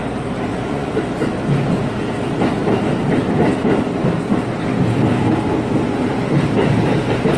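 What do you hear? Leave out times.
Seibu 2000 series electric train running, heard from inside the front car: a steady rumble with the wheels clacking over rail joints and points.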